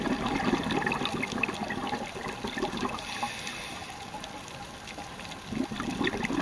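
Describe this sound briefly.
Scuba diver breathing underwater through a regulator.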